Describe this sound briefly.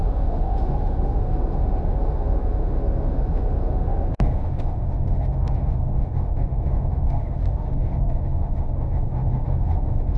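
Steady engine and road rumble heard inside the cabin of a moving bus, heavy in the low range.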